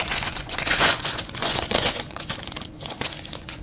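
Wrapper of a 2015 Bowman's Best baseball card pack crinkling and tearing as it is ripped open by hand, the crackle thinning out near the end as the cards come out.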